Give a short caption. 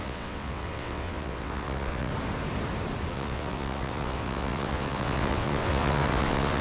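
Sea surf breaking and washing on the shore.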